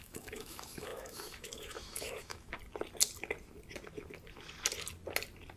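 A person biting and chewing a breakfast burger on a toasted everything bagel: faint crunching and mouth sounds, with a few sharper crunches about two and a half seconds in and again near the end.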